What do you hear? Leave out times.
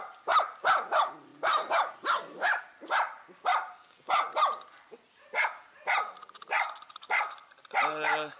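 Young dogs, a white Jindo among them, barking repeatedly at a stranger.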